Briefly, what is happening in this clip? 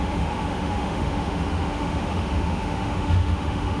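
Small transit bus driving, heard from inside the cabin: a steady low engine and road rumble under a constant hum.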